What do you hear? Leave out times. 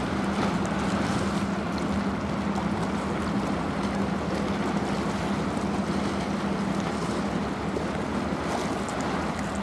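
Wind rushing over the microphone and choppy river water washing against a stone shore, with a steady low hum underneath.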